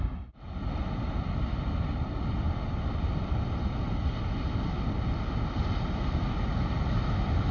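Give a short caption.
Viking XPRS ferry passing close through brash ice: a steady engine hum over a rushing noise of the hull pushing through ice and water, growing louder as the ship nears, with wind on the microphone.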